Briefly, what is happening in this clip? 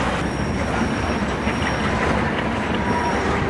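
Freight train of covered grain hopper cars rolling past, a steady rumble of wheels on rail.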